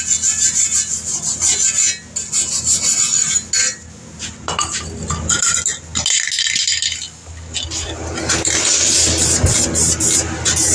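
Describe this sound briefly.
Hand work on metal parts: stop-start metallic clinking and scraping.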